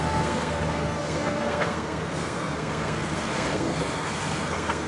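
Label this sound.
diesel engine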